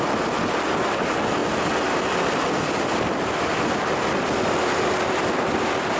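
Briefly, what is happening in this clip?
Steady rushing wind noise on the microphone over the faint, even hum of vehicle engines running.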